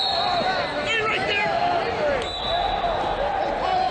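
Wrestling shoes squeaking again and again on the mats, over the voices of a crowd in a large hall. A thin high steady tone sounds twice, briefly near the start and again about halfway through.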